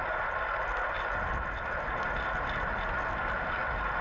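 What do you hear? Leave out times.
Steady wind rush on a bicycle-mounted GoPro at racing speed, with a continuous whir of tyres and drivetrain underneath.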